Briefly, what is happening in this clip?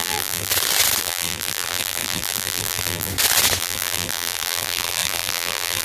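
Ground fountain firework spraying sparks.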